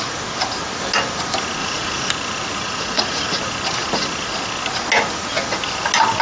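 A few light, sharp clicks and taps spaced a second or more apart, with a quicker cluster near the end: plastic funnel and oil bottle being handled at the garden tractor's oil filler.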